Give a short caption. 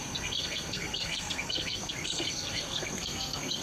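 Insects calling.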